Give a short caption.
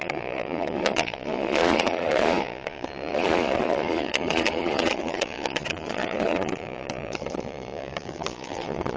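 Skateboard wheels rolling over a concrete skatepark bowl.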